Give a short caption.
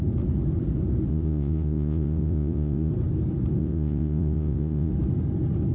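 Cabin noise of a Boeing 777-300ER climbing out, its GE90 engines running steadily at climb power, heard from inside the cabin: a steady low rumble with a faint steady hum above it.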